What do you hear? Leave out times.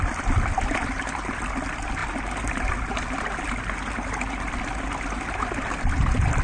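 Steady rushing noise like running water.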